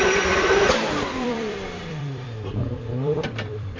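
Toyota GT86 drift car's engine held at high revs for about a second, then the revs fall away as the throttle lifts. Near the end come a few short throttle blips with two sharp cracks.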